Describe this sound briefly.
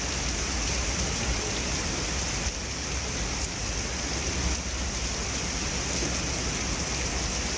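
Heavy rain pouring steadily onto wet paving, a continuous even hiss of drops splashing on the ground.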